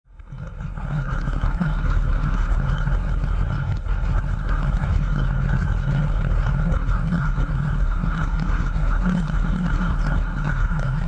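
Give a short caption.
Polaris RZR 900 XP side-by-side heard from on board on a rough track: the engine runs steadily under way, with the rattle and clatter of the machine over rocks.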